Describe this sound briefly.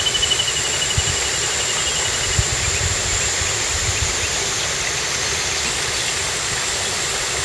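Stream current flowing steadily, an even rush of water.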